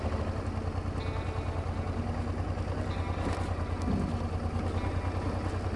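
Motorcycle engine running at low revs with a steady pulsing throb while the bike rolls slowly.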